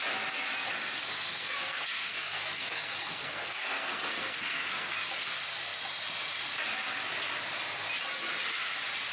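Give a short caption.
Automated cap-and-insert assembly machine running.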